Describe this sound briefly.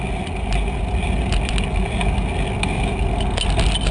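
Steady wind rumble on the microphone and tyre noise of a bicycle rolling along a paved trail.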